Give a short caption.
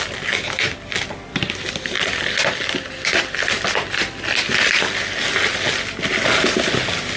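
Clear plastic wrap crackling and crinkling as it is peeled and pulled off a cardboard product box, in quick irregular bursts.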